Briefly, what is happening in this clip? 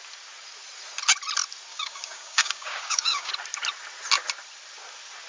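High, squeaky chirping of small birds, with a few sharp clicks and taps as metal shelf brackets are handled against the wood.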